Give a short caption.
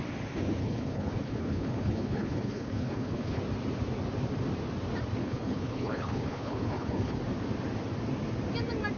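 Stream water rushing steadily over a rocky cascade, heard close up, with faint voices calling a couple of times.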